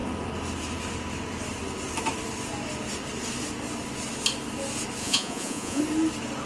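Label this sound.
microscope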